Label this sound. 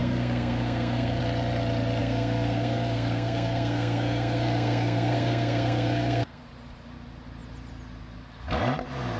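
car engine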